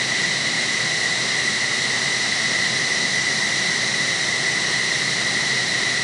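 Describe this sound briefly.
Twin General Electric F110 turbofans of an F-15SG running steadily at idle after start-up: a constant high turbine whine over a steady hiss.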